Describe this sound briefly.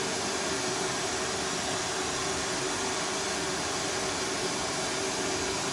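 Oxy-fuel gas torch flame running with a steady hiss, playing on a front coil spring to heat it cherry red so the spring softens, collapses and loses its tension.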